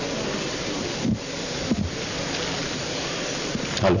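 Steady hiss from a live microphone and sound system, with two short low thumps a little after a second in: microphone handling noise as a mic is checked after failing to carry the voice.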